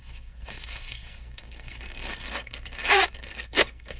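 The zipper of a zip-around wallet being pulled shut in a few quick strokes, the loudest about three seconds in.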